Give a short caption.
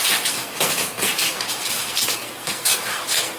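Dogs' paws and claws scrabbling and tapping on concrete as they chase and tussle over a rubber ball: a run of irregular light clicks and scuffs.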